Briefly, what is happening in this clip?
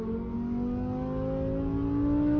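Audi R8 V10 Plus's naturally aspirated V10 through a Quicksilver exhaust, heard from inside the cabin under acceleration.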